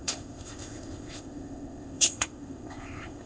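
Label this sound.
cat claws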